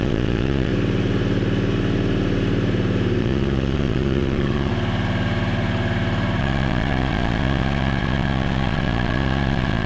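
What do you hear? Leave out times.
670cc Predator V-twin engine running steadily with the throttle held up during its break-in run.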